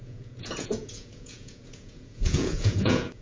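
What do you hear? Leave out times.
Thumps and handling noises of someone moving about a kitchen at the fridge, heard through a security camera's microphone over a low steady hum. There are a few short, loud knocks and rustles after a quiet stretch.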